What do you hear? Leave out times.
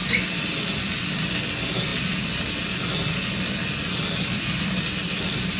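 Steady background hiss with a low hum underneath, broken by a few faint ticks.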